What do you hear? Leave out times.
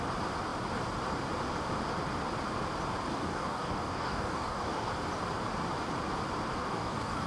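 Small waterfall plunging into a rock pool: a steady rush of falling water.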